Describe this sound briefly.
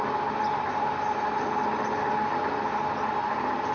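Crane winch motor running steadily as it lowers a speedboat, a constant mechanical hum with a steady high whine.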